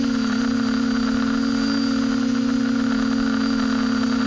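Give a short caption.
Quadcopter drone's motors and propellers humming steadily with a high whine on top.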